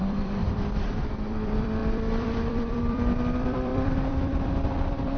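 Suzuki GSX-R sportbike's inline-four engine pulling steadily at highway speed, its pitch climbing slowly as the bike gains speed, over a steady low wind and road rumble.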